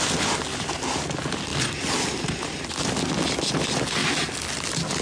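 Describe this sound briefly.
Backpack shoulder-strap fabric rustling and scraping under the fingers, with many small plastic clicks, as a tight sternum-strap slider is forced onto its sewn-in track.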